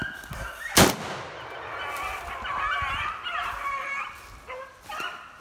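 A pack of beagles baying as they run a rabbit. About a second in comes one sharp, very loud bang.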